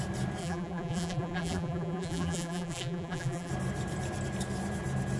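Alcohol-soaked cotton wad rubbed back and forth over a remote control's circuit board, a soft, repeated scratchy scrubbing as the button contacts are cleaned.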